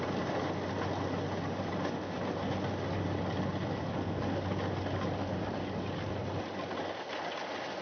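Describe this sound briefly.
Kubota DC-70 combine harvester running steadily, its engine and threshing machinery making a loud continuous mechanical noise.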